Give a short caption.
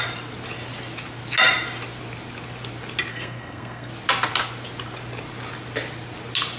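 Metal fork clicking and scraping against a dinner plate while scooping food, five or six sharp strokes at irregular intervals, over a low steady hum.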